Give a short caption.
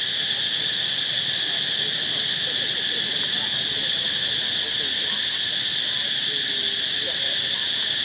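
Steady, unbroken high-pitched drone of an insect chorus, the kind made by cicadas or crickets in trees.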